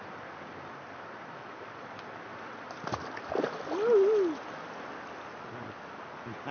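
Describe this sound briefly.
Steady rush of a fast-flowing river current.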